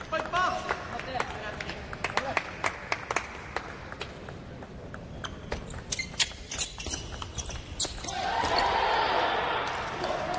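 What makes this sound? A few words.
table tennis ball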